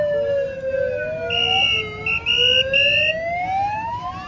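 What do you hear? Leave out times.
Emergency-vehicle sirens in a slow wail, two overlapping, gliding down and back up in pitch.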